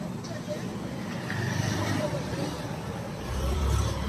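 Indistinct background voices over a low rumble, which grows louder near the end.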